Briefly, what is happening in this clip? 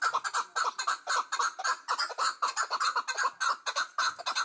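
Chukar partridge calling: a long run of rapid, repeated clucking notes.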